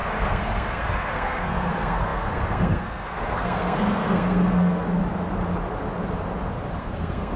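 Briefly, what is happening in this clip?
Wind buffeting the microphone of a bicycle-mounted action camera as the bike rides along, with the tyres rolling over a snowy and bare concrete path and road traffic going by.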